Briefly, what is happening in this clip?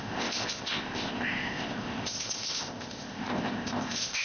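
Hands pressing and rubbing a shower wall panel flat against the wall, pushing it back onto its silicone adhesive so it sticks: an irregular run of scuffs, rubs and light taps.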